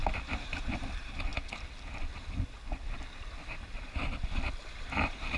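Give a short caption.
Wind rumbling on an action camera's microphone over small waves lapping at a rocky shore, with scattered clicks and knocks from handling a spinning rod and reel.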